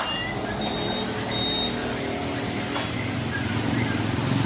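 Motor scooter engine running steadily, with workshop background noise.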